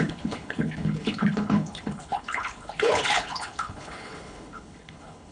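Water from a bathroom sink tap splashing irregularly onto a phone in a LifeProof waterproof case held over the basin. The splashing is busiest for about four seconds, then settles to a quieter, even run.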